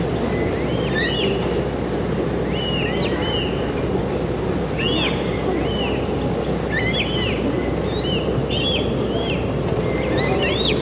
A warm and sunny day at the Historic Delfshaven. You can hear the birds flying around and moving in the water as well as few people passing by. At 4´55 you can hear the carillon from Pelgrimvaderskerk. Recorded with a parabolic Dodotronic mic